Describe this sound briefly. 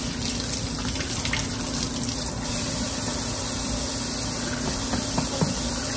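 Kitchen faucet running steadily in spray mode, water splashing over limes rinsed by hand in a stainless steel sink.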